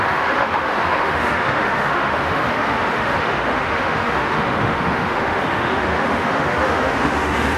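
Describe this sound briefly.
City road traffic: a steady wash of cars, vans and minibuses passing, with a low engine hum from heavier vehicles at times.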